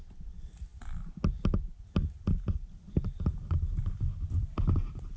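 A hiker's footsteps on a dirt forest path and knocks from handling a handheld or body-worn camera, over a low rumble of wind on the microphone. The knocks are irregular, about two or three a second.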